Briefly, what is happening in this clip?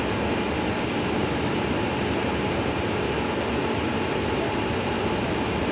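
An Iveco Crossway LE CNG city bus running steadily on its compressed-natural-gas engine, a constant hum with a faint steady whine above it.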